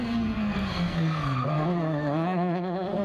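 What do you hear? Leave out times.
Peugeot 306 Maxi rally car's engine revving hard at high revs.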